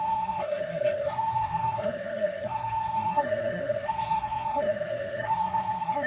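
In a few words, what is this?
crossing alarm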